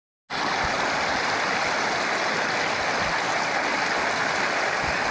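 Total silence for about half a second, then the faint, steady sound of a small stream's running water.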